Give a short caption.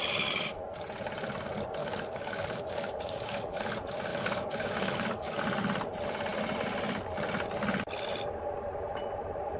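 A spinning wooden blank on a wood lathe being sanded by hand: a steady rasping hiss over the lathe motor's constant hum.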